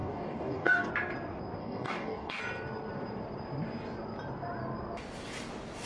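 Perforated sheet metal knocking and clinking as pieces are handled and cut with hand shears, with a sharp metallic knock about half a second in and a few ringing strikes after it. Near the end, a quick series of lighter metallic clicks.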